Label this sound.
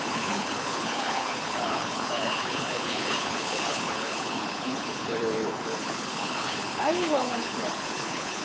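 engine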